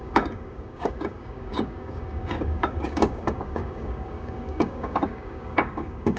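Irregular knocks, clicks and scrapes of a replacement starter motor's metal housing bumping against the engine and mounting as it is worked into place by hand.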